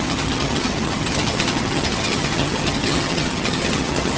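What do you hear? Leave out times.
Passenger coaches of an express train rolling past close by at speed: a loud, steady rumble of steel wheels on the rails with rapid clicking and clattering over the rail joints.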